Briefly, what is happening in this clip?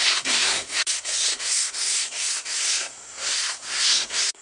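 Wood being sanded or rubbed down by hand.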